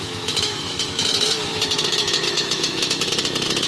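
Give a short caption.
Dirt bike engines running and revving.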